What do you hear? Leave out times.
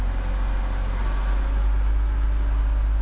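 BMW N52 inline-six engine idling unsteadily, its speed wandering up and down, right after a hard start. It is an unstable idle from the fault behind codes 2E94 and P1717, which also brings up a transmission malfunction warning.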